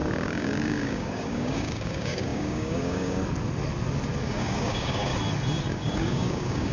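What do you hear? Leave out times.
A pack of dirt bike engines revving and accelerating hard, with the rider's own engine loudest; the pitch keeps rising and falling through the gear changes.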